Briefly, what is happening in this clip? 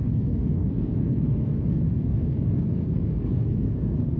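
Boeing 737-900 with CFM56-7B turbofan engines running: a loud, steady low rumble that holds even throughout, with no spool-up or change in pitch.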